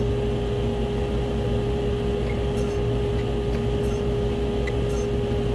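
Steady drone of a running workshop machine, a constant mid-pitched whine over a low hum, with a few faint light clicks as cut wood pieces are handled on the saw table.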